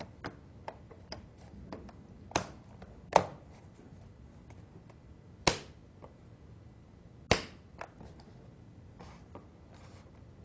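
Plastic center hinge cover of a Dell Vostro 1310 laptop being pressed and snapped into place along its length: a series of sharp plastic clicks, four of them louder, with lighter ticks in between.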